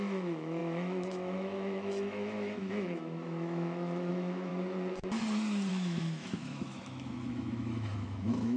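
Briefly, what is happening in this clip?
Rally car engines being driven hard, revving up through the gears with repeated sharp drops in pitch at each lift or shift.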